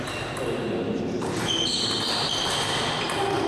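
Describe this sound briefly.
Table tennis ball being hit back and forth, sharp clicks of the ball on the bats and the table, echoing in a large hall, with people talking in the background.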